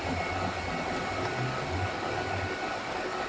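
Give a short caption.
Mikrosha 2000 induction heater running: a steady whirring noise with a faint, thin high whine held throughout.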